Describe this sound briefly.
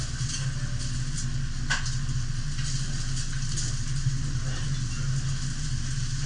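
Teppanyaki cooking at a steel griddle: a chef's knife and spatula clicking and scraping on the hot plate a few times over a faint sizzle, against a steady low hum.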